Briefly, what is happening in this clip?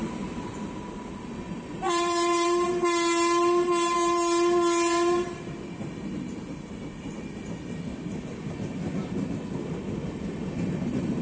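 WAP-7 electric locomotive's air horn sounding five long blasts as the express approaches and runs through the halt.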